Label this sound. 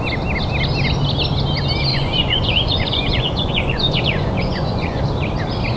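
birds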